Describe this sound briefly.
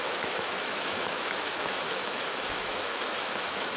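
Steady insect chorus: an even high drone over a soft hiss.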